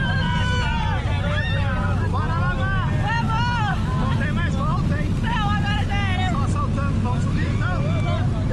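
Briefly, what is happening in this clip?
Single-engine skydiving plane's engine and propeller at takeoff power, heard inside the cabin as a loud, steady low drone through the takeoff roll and lift-off.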